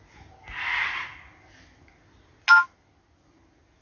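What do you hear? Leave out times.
Smartphone keyboard taps.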